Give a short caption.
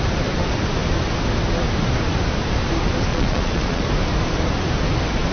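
Steady white noise: an even, unbroken hiss across all pitches that does not change.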